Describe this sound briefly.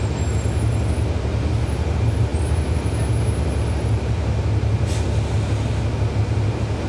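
Inside a 2011 NABI 40-SFW transit bus under way: its Cummins ISL9 diesel engine and drivetrain run with a steady low rumble.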